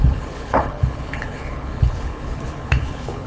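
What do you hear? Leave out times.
Wooden rolling pin rolling out wheat-flour dough on a stone board, with a dull knock each time the pin is set down or bumps the board, about six in all, a few with a sharper click, over a steady low hum.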